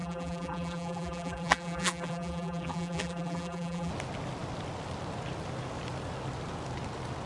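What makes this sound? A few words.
air rifle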